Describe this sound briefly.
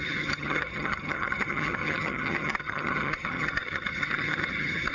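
Mountain bike descending a dirt forest trail at speed, picked up by a GoPro mounted on the seatpost: a steady rushing noise of tyres on dirt, full of rapid rattles and knocks from the bike jolting over the ground.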